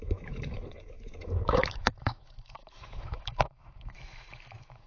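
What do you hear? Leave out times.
Seawater sloshing and splashing around an action camera at the surface.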